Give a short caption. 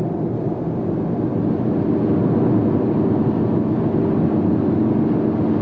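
A car driving at motorway speed.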